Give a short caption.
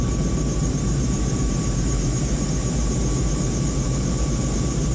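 Sightseeing helicopter running steadily: an even drone with a steady high-pitched whine over it.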